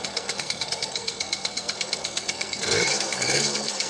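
Small mini-bike engine idling with an even pulse, then blipped louder with a brief rise in pitch about three seconds in before dropping back to idle.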